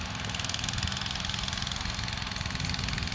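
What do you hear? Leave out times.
Evatech Hybrid 22T remote-controlled tracked slope mower running and cutting grass, its small petrol engine holding a steady speed and growing steadily louder as the mower comes closer.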